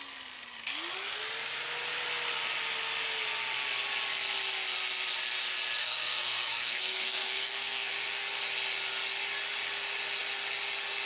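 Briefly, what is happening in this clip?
Electric angle grinder with an abrasive disc dressing a TIG weld on a steel steering-column tube.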